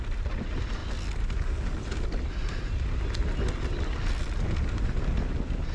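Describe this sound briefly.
Wind buffeting the microphone while a mountain bike rolls downhill on a dirt trail, its knobby tyres crunching over loose dirt and small rocks, with scattered light clatters from the bike over bumps.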